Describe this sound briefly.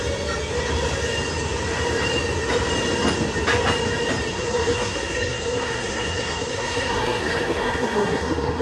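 Freight train of tank cars rolling past at close range: a steady rumble of steel wheels on rail, with a continuous wheel squeal and a few sharp clacks as wheels cross rail joints.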